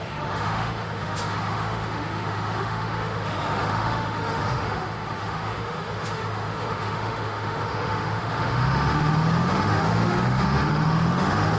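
A motor running steadily, then revving up in pitch several times from about nine seconds in.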